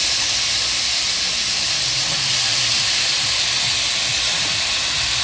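Cubed pumpkin frying in hot oil in a stainless steel skillet, giving a steady sizzle.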